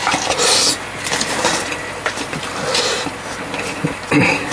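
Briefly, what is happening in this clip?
Light clicks and taps from handling a thin disposable plastic takeout bowl.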